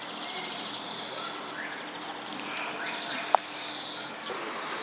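Birds chirping over a steady outdoor background, with a single sharp click about three and a half seconds in.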